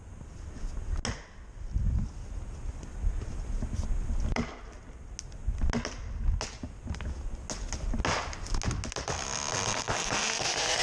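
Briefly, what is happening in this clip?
A felled tree's hinge wood cracking as the tree goes over.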